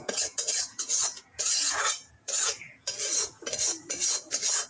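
A spoon and spatula scraping the inside of a metal cooking pot in repeated short strokes, a few a second, as the last of a curry is scraped out into a bowl.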